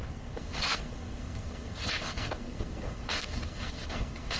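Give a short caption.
A string of brief soft rustles and rubs from hands handling a carbon-fibre spoiler on a car's trunk lid.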